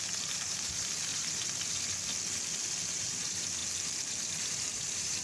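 Two whole spice-coated tilapia frying in hot oil in a frying pan over medium heat, giving a steady sizzling hiss.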